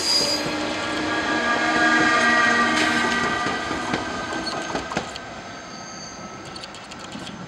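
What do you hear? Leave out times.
A TGV Lyria double-deck (Euroduplex) trainset pulling away, its motors whining slowly up in pitch over the running noise of the wheels.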